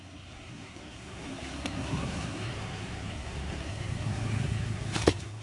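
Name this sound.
vehicle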